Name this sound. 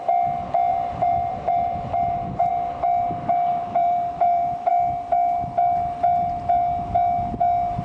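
level crossing bell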